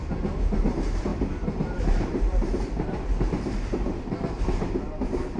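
Container wagons of a passing freight train rolling by: a steady, loud rumble with the wheels clacking over the rail joints.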